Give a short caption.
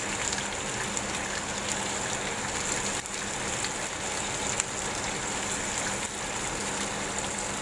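Chicken and spicy sauce sizzling steadily in a ridged non-stick grill pan, the chicken now cooked through and being lifted out, with a few faint clicks of tongs against the pan.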